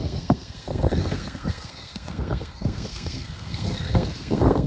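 Funtech 1:18 scale electric RC truck driving over a gravel driveway: a small motor whining over an irregular, rough crunch and rattle from the tyres and chassis on the gravel.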